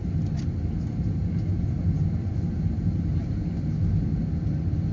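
Steady low drone inside the cabin of an Airbus A321 parked at the gate, a constant rumble with a low hum.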